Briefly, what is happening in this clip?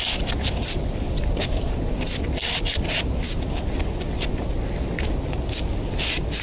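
Rubber-gloved hands pressing and firming potting soil around a plant's stems in a small plastic pot.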